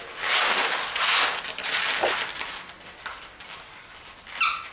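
Marker pen drawing on an inflated latex balloon: a few short scratchy strokes in the first two seconds, fainter ones after, then a brief rubbery squeak of the balloon near the end.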